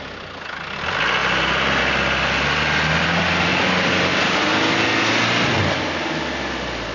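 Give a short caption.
Land Rover Defender 4x4 engine revving hard under load while driving through deep snow, with a rush of noise from the tyres churning snow.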